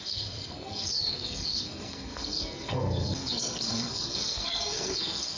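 Small songbirds chirping and calling, with many short high chirps and a clear falling whistle about half a second in. A brief low sound comes near the middle.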